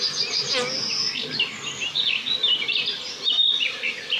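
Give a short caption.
Honeybees buzzing faintly and steadily around an open hive, with birds singing short chirping phrases and fast trills over the buzz.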